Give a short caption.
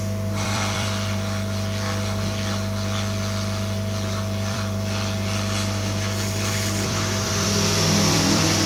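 Hot air rework gun blowing on a satellite receiver's circuit board.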